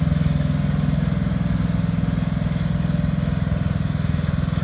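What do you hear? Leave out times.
Riding lawn tractor's engine running steadily under mowing load.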